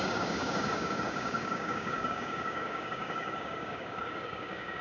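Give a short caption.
A diesel locomotive hauling a freight train of Fccpps hopper wagons passes.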